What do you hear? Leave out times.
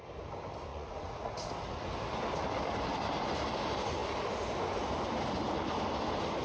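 Western Railway suburban electric multiple-unit local trains running past, the wheels clattering rapidly over the rail joints.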